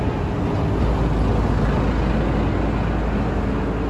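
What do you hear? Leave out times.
Traffic noise as a Volvo B9TL double-decker bus pulls in.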